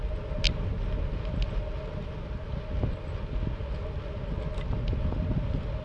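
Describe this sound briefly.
Wind rushing over the microphone of a camera riding along on a bicycle, a steady low rumble, with scattered sharp clicks and rattles.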